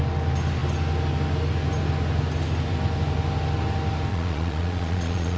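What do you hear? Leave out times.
Steady low hum of commercial kitchen ventilation and refrigeration machinery.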